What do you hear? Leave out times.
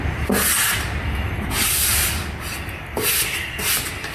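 Squeegee rubbing in repeated strokes over a wet vinyl decal on a boat hull, pushing out the soap-and-water solution and air bubbles from under the film.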